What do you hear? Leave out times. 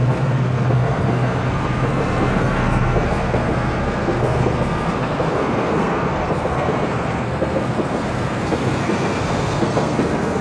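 WDP-4B diesel locomotive (EMD two-stroke engine) hauling a passenger express, approaching and passing below with a steady low engine drone.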